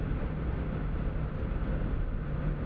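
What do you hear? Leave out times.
Seat Cordoba Cupra's 2.0 16V four-cylinder engine (ABF) heard from inside the cabin at track pace. It revs up under acceleration and the pitch falls back at gear changes and when lifting for corners, over steady road and wind noise.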